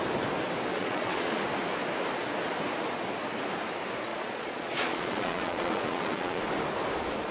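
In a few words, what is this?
ocean waves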